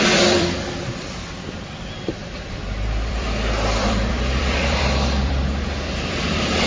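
Car heard from inside the cabin pulling away from a standstill: a low engine and road rumble comes up about two and a half seconds in and holds as it gathers speed. Passing traffic swells by and fades three times.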